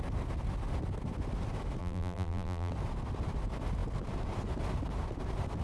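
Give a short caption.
Strong wind buffeting the camera's microphone: a loud, steady low rumble without pauses.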